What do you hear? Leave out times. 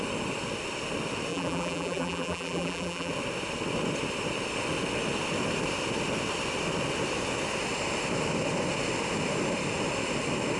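Jetboil Zip gas canister stove burning steadily with a constant hiss. It is heating a full 600 ml pot of water that has not yet come to the boil.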